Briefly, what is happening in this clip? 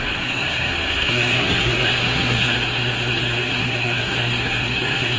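Steady low hum and hiss of room background noise, with no distinct events.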